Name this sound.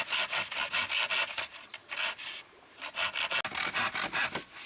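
hand saw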